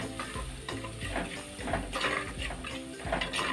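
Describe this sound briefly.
A steel spoon stirring and scraping against a terracotta clay pot, in repeated strokes, as sliced onions, curry leaves and turmeric fry in hot oil with a steady sizzle.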